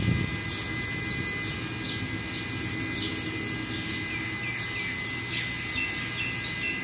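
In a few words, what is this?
machinery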